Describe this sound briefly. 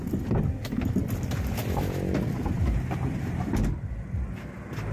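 Car interior as the car stands with its engine running low, with repeated knocks and clicks of the occupants shifting out of their seats and a car door being opened.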